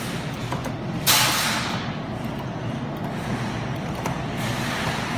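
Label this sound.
hiss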